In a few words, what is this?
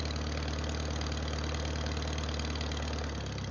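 tractor engine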